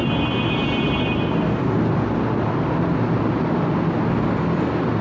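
Steady rushing background noise, even and unbroken, with a faint high-pitched whistle during the first two seconds.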